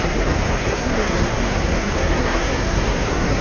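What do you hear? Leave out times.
Waterfall rushing: the steady, unbroken noise of falling water.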